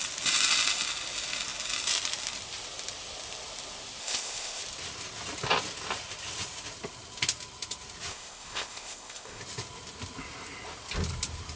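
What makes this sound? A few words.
campfire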